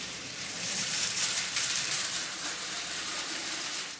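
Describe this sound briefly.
LEGO train running on plastic LEGO track, its wheels and motor making a steady rattling rush that swells and eases several times as it goes round.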